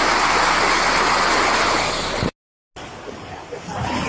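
Floodwater rushing in a steady, even noise that cuts off abruptly about two and a half seconds in. After a brief silence, a quieter watery noise rises near the end.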